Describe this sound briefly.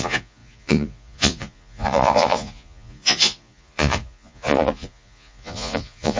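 Plastic bottles and a squeeze tube being handled and set down in a clear plastic organizer bin.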